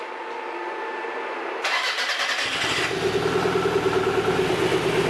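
Toyota 3S-GTE turbo four-cylinder engine being started: a faint hum, then the starter cranks about one and a half seconds in and the engine catches within a second and settles into a fast, even idle. It is running on newly wired coil-on-plug ignition with two coil leads swapped, so the idle carries a slight misfire.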